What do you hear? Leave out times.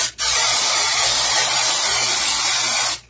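Aerosol cooking spray hissing from the can onto a baking sheet in three bursts.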